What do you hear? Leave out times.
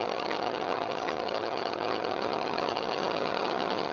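Small live steam garden-railway locomotive, Ruby, passing with rapid, fast-running exhaust beats and steam hiss.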